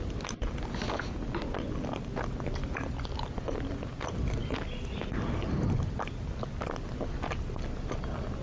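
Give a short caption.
Close-miked eating: chewing and biting with wet mouth clicks, and wooden chopsticks and a spoon tapping a bowl and a can.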